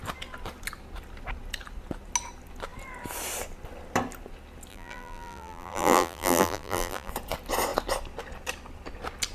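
Close-up eating sounds: wet chewing with small mouth clicks, and louder slurps about five and a half seconds in as hotpot food in broth is sucked in. The food is duck, taro and water spinach.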